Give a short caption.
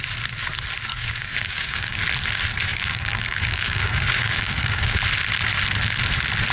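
Wind-blown spindrift hissing and crackling over the camera, with a low wind rumble beneath.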